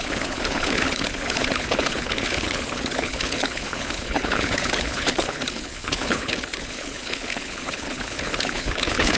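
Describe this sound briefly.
Cube Stereo Hybrid e-mountain bike descending a rocky, rooty dirt trail at speed: a continuous crunch of tyres over dirt and stones, with the bike clattering over bumps.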